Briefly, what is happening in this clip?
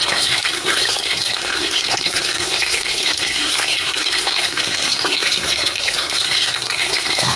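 Water trickling and splashing steadily.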